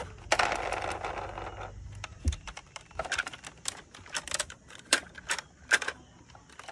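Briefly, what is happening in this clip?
Plastic toy fire truck being handled: a quick, irregular run of clicks and taps as its plastic ladder, hose and body parts are moved and knocked together.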